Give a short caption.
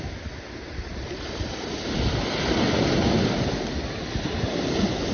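Wind buffeting the microphone: a low rumbling noise that swells and eases in gusts.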